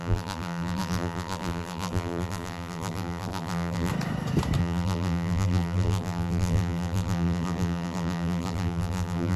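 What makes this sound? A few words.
hooves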